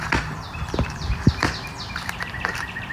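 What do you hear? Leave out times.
Plastic pocket pages of a trading-card binder being flipped over, each turn a crackling slap at irregular intervals.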